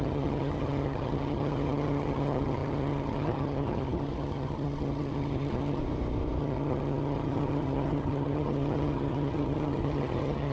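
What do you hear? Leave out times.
Yamaha XSR125's single-cylinder 125 cc four-stroke engine running at steady revs while the bike is ridden.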